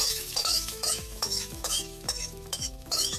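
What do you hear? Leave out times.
A metal spoon scraping freshly fried chopped onion, garlic and green chilli around the inside of a hot metal wok (kadai), in quick repeated strokes.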